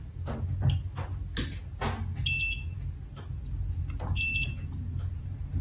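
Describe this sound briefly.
Multimeter beeping as its probes are touched to surface-mount capacitors on an engine control unit's circuit board, testing them for a short.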